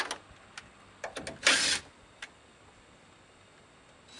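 Cordless drill driving screws into a plywood panel in two short bursts, one at the start and one about a second and a half later, with a few light clicks between.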